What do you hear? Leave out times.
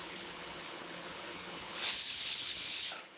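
Pressure cooker on a gas burner hissing steadily.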